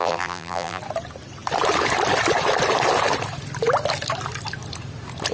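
Muddy water sloshing and splashing in a plastic basin as a small toy vehicle is swished and scrubbed through it by hand, in two main bursts, the second beginning about one and a half seconds in and lasting over a second.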